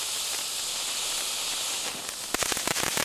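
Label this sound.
firework fountain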